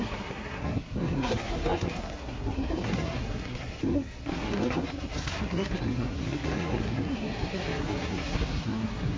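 Wind rushing over the microphone of a mountain bike riding fast down a trail, with scattered knocks and rattles from the bike over rough ground.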